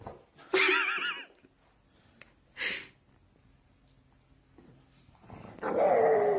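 Pug vocalising in rough play: a loud wavering cry about half a second in, a short yip about two and a half seconds in, and a longer call that falls in pitch near the end.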